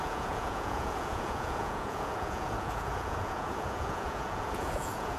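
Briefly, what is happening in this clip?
Car driving along a road, heard from inside the cabin: a steady rumble of tyre and road noise.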